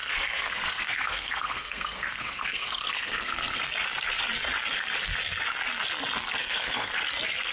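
Trout pieces frying in hot oil in a pan, a steady sizzle full of small crackles and pops.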